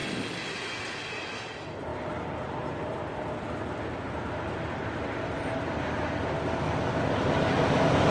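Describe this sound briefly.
Loaded tank cars of a freight train rolling past, steel wheels clicking over the rail joints with a high ringing squeal from the wheels on the rails.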